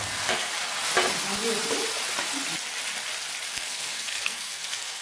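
Shredded potato and egg batter sizzling steadily in hot mustard oil in a frying pan, with a spatula scraping the pan now and then as the batter is spread.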